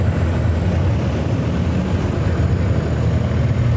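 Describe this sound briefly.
Diesel engines of John Deere tractors running at low speed as the tractors roll past, a steady low drone.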